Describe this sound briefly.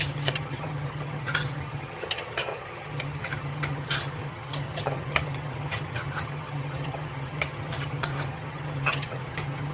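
A metal spoon lightly clicking and tapping against a bowl at irregular moments as food is moved around, over a steady low hum.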